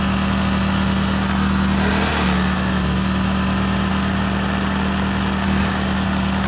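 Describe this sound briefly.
Bosch SDS-Plus rotary hammer drilling test holes into a concrete footer, the bit hammering and chattering on buried rebar. Underneath it, the Predator 2000 inverter generator powering the drill runs with a steady engine hum.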